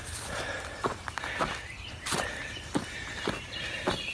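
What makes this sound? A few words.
footsteps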